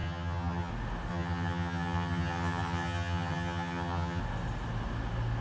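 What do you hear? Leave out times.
Diesel train engines at a station platform.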